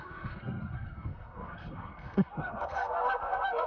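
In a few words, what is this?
goose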